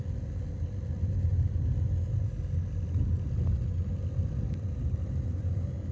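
A motor vehicle's engine running close by: a loud, steady low rumble with a faint steady whine above it, starting suddenly.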